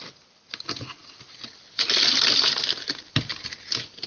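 Handling noise from a rubber balloon being held and worked onto the neck of a plastic water bottle: scattered small clicks, a second of dense rubbing and crackling about two seconds in, and a sharp knock a little later.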